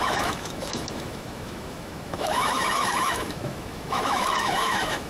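Abu Garcia 6500 C3 baitcasting reel being cranked in three short bursts of about a second each, its gears whirring as line is wound in with a small fish on.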